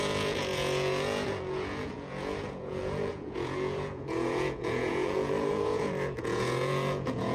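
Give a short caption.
Pickup truck engine revving hard and falling back again and again, with tires spinning and squealing through smoky burnout donuts.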